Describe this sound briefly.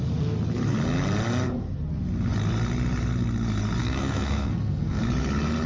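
Stripped demolition derby car's engine, heard from inside the cabin, revving up and down over and over as the car is driven hard, loud throughout.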